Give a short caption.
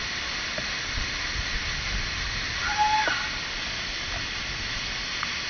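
Steady hiss of rushing water from a cascading stream and waterfall.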